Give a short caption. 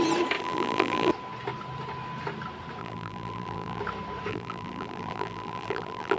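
Electric motor and gearbox of a 6x6 RC crawler whirring as it drives through a shallow stream, the pitch wavering with the throttle over a steady thin whine.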